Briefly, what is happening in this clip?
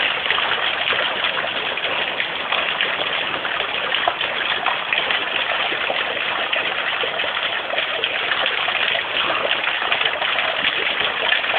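Small waterfall splashing steadily into a pool, a constant rush of falling water.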